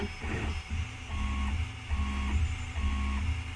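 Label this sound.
3D printer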